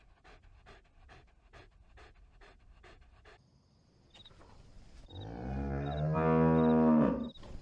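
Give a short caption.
A dog panting with quick, even breaths.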